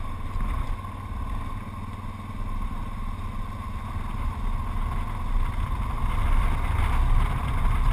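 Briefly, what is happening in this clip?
Yamaha XT660Z Ténéré's single-cylinder engine running steadily as the motorcycle is ridden on a gravel road, heard over a low rumble of road and wind.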